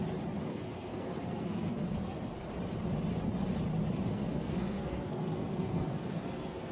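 Industrial stone-slab processing machine running on a roller conveyor line: a steady machine drone and rumble with a faint constant hum, and no letting up.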